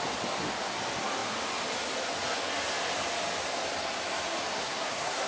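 Steady, even rushing noise with a faint steady hum running through it, like air moving through a running blower.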